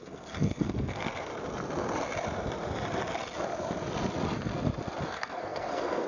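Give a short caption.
Skateboard wheels rolling on asphalt, with several sharp clacks of the tail popping and the board landing.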